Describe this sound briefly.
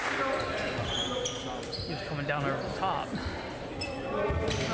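Volleyball bouncing on a hardwood gym floor, with voices echoing in a large gym.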